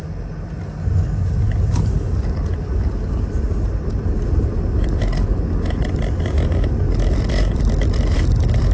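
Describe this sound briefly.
City street ambience: a steady low rumble of passing car traffic.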